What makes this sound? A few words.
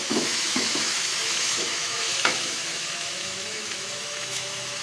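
frying vegetables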